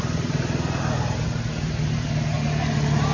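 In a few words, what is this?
vehicle engine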